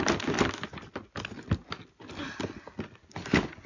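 Cardboard box handled and opened close to the microphone: an irregular run of taps and knocks with the scrape of cardboard flaps between them.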